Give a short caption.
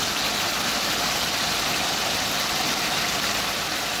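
Steaks sizzling steadily in hot oil in a frying pan.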